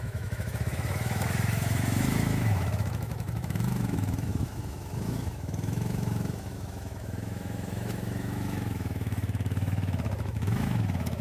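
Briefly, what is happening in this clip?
Single-cylinder motorcycle engine running in low gear on a rough dirt trail, its pitch rising and falling as the throttle is opened and closed.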